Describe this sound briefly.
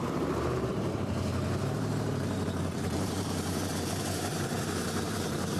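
2007 Chevrolet TrailBlazer SS's 6.0-litre V8 exhaust running loud at a steady held engine speed.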